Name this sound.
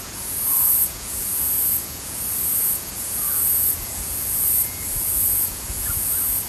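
cicadas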